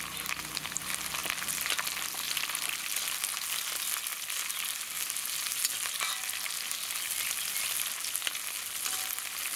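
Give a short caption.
Sliced shallots, ginger and coconut pieces sizzling and crackling in hot oil in a kadai, stirred now and then with a steel ladle that scrapes and clicks against the pan.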